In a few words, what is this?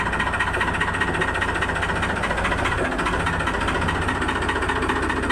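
tractor engine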